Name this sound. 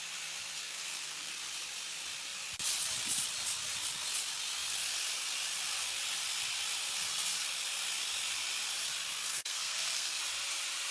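angle grinder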